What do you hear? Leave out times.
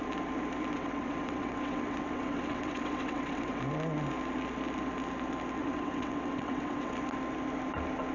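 A steady mechanical hum with a constant tone.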